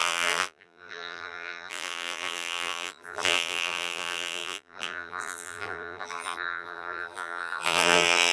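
Bench drill press running, its bit cutting into a steel block held in a drill-press vise, with a harsh scraping cutting noise over the motor's steady hum. The sound comes in short stretches that break off abruptly, loudest near the start and near the end.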